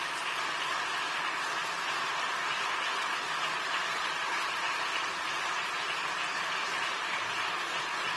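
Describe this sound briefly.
A large audience applauding steadily: many hands clapping together in a dense, even patter.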